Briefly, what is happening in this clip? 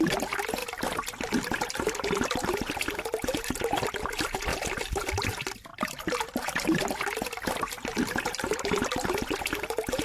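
Thin stream of water trickling from a kitchen faucet into the sink, with small irregular splashes and taps as a cat paws at the falling water.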